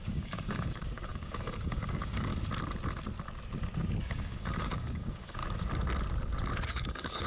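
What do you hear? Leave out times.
Scott mountain bike rolling over a rough grassy trail, heard from a frame-mounted camera: a continuous low rumble of tyres and air over the microphone.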